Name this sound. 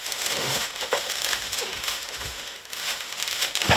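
plastic bag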